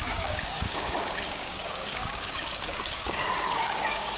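Water trickling and splashing steadily as it spills over the small stone waterfall ledges into a koi pond.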